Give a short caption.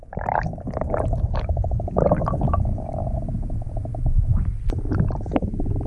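Muffled, low sloshing and churning of swimming-pool water against a camera held at and under the surface.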